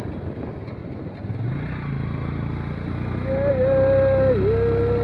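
Motorcycle engine running while riding, picking up revs a little after a second in. In the second half a loud held tone, wavering and dipping briefly, sounds over the engine.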